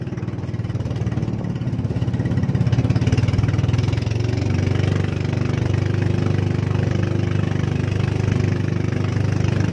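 Engine of a motorized outrigger fishing boat (bangka) running steadily, a little louder about two and a half seconds in.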